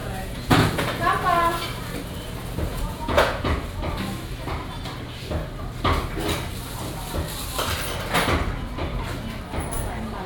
Gongzheng St., Fenglin Township - Inside the restaurant
Inside the restaurant
Binaural recordings
Fenglin Township, Hualien County, Taiwan, December 2016